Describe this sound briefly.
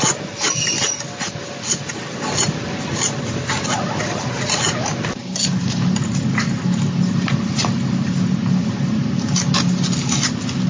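Steel trowel scraping and tapping on wet cement, a run of short scrapes and clicks as the mortar is smoothed.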